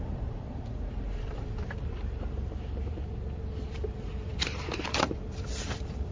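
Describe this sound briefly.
Car interior sound.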